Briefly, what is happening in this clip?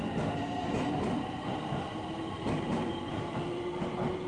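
Electric train pulling out of the platform: its motors whine in several tones that rise slowly in pitch as it gathers speed, and its wheels click over the rail joints.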